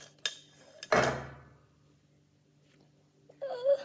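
A single sharp knock of a hard object about a second in, ringing out briefly, after a faint click. Near the end a short hummed groan.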